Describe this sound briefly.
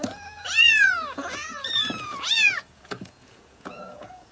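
Cats meowing over and over.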